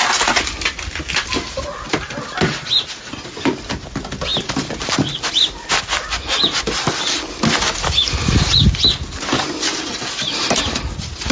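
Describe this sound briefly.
A puppy's claws clicking and pattering on wooden deck boards as it moves about and mouths plush toys, with scattered taps and faint short high chirps.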